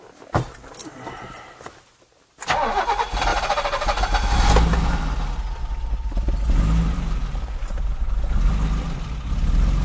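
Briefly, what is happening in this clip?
BMW 325i E30's 2.5-litre straight-six being started already warm.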